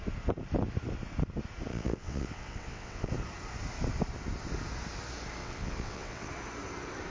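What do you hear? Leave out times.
JR Kyushu 415 series electric multiple unit pulling away from a station and gathering speed.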